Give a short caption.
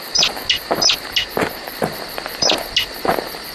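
Footsteps of a person walking over grassy ground, irregular soft steps throughout, against insects chirping steadily in a fast pulsing rhythm.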